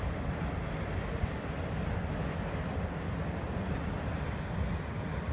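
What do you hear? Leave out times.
Double-stack container freight train rolling across a stone arch viaduct: a steady low rumble of wheels and cars.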